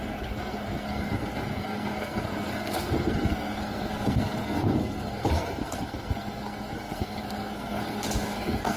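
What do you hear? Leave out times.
Freightliner M2 rear-loader garbage truck's diesel engine idling steadily while plastic litter bins are knocked against the rear hopper, making several sharp clanks.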